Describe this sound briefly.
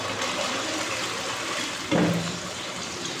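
Vinegar and soy sauce poured into a hot non-stick wok of frying chicken pieces, the liquid bubbling quietly in the pan while a wooden spatula stirs it, with a few short knocks.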